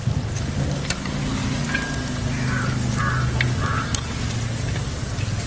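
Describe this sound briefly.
Hot oil sizzling in a large aluminium pan as crisp-fried battered beef pieces are scooped out with a metal spoon, with repeated sharp clinks of the spoon against the pan and strainer.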